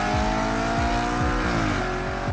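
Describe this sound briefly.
Audi RS4 B8's 4.2 V8 with a tuned exhaust accelerating hard.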